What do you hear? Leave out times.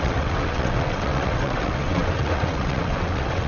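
Steady heavy rain mixed with a continuous low rumble from a BNSF mixed freight train rolling past.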